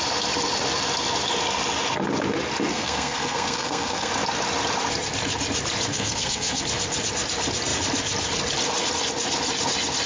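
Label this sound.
water tap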